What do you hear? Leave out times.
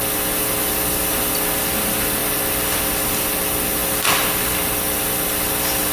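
Steady electrical mains hum over faint room tone, with an occasional soft knock.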